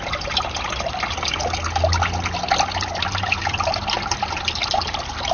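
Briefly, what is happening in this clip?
Tiered cascade fountain trickling steadily, small streams of water falling from its spouts into the basins and the pebble-filled pool below.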